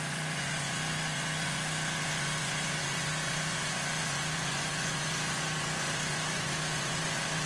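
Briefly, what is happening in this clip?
Engine of a boom lift truck running steadily at idle.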